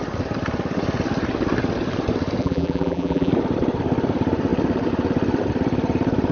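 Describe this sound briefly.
Motorcycle engine running steadily at cruising speed, with rattling and bumping from riding over a rough dirt track.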